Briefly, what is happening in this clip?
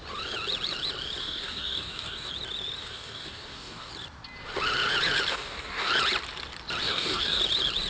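Radio-controlled buggy's electric motor and drivetrain whining as it drives over sand.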